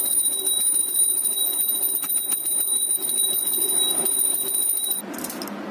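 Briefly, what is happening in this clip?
Brass puja hand bell rung continuously.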